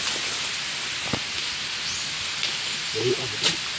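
A small hand tool digging into stony soil around a plant's base: a few sharp clicks and scrapes, the loudest near the end, over a steady high hiss.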